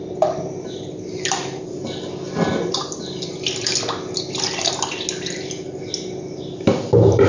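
Milk being poured into a pan of flour-and-water batter, splashing and gurgling as a silicone spatula stirs it, with one louder thump about six and a half seconds in.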